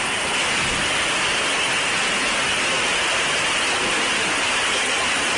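Heavy rain pouring steadily, a loud even hiss with no breaks.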